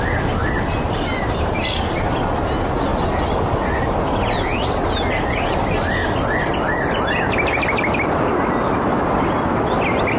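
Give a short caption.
Birds chirping in short, repeated calls over a steady background hiss.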